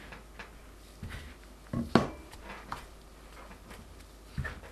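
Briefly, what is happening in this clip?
Stainless steel bench scraper pressing, tapping and scraping crumbly scone dough against a silicone baking mat: irregular short knocks and scrapes.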